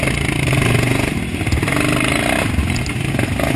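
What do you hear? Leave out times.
Dirt bike engine running and revving on a rough, muddy trail.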